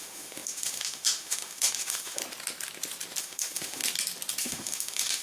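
Foil wrapper of a large Kinder chocolate egg being peeled off by hand, crinkling with many scattered sharp crackles.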